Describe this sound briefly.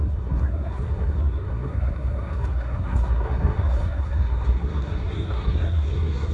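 Vehicle driving over a desert dirt track, heard from inside.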